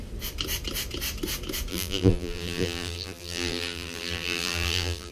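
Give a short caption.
A trigger spray bottle spritzing cleaner in quick bursts onto a two-stroke dirt-bike cylinder.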